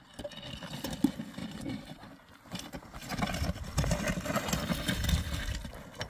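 Loaded metal wheelbarrow rattling and knocking as it is pushed down a stony dirt slope, with footsteps crunching on loose gravel. It gets louder about halfway through.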